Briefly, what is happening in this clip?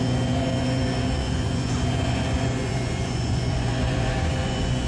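Mechanical string vibrator (PASCO SF-9324) driven by a sine wave generator at 129 Hz, giving a steady buzzing hum with overtones. The higher overtones waver in strength.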